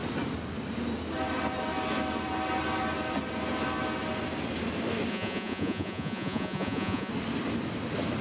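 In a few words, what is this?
freight train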